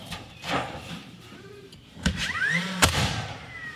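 Ladders being handled against a wooden wall: several knocks and thuds, the loudest about two and three seconds in, with a short squealing metal scrape between them.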